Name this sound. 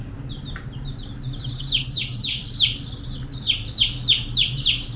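bird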